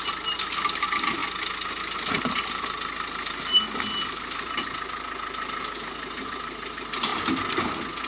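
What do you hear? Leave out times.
A Mitsubishi Pajero's engine running at low revs as it crawls down a rocky gully.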